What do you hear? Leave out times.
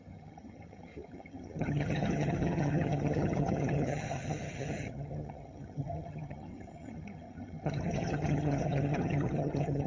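Scuba diver breathing through a regulator underwater: four long bursts of exhaled bubbles rushing and gurgling past the camera, with quieter pauses between them while the diver inhales.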